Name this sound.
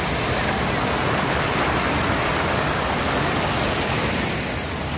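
fountain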